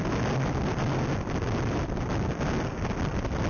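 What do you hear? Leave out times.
Steady, loud wind rushing over the microphone of a moving motorcycle, with the bike's engine running underneath.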